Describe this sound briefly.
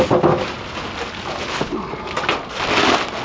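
Bubble wrap and cardboard rustling, crinkling and scraping in a series of irregular bursts as a large bubble-wrapped sheet-metal body panel is dragged up out of a tall shipping box.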